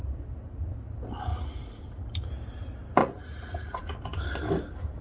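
Small clicks and ticks of a tiny screwdriver tip working against a Jeep key's roll pin as it is pushed out of its hole, with one sharper click about three seconds in. A soft breath comes about one and a half seconds in, over a steady low hum.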